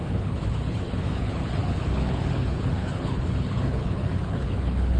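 Steady low rumbling background noise, like street traffic, swelling slightly near the end.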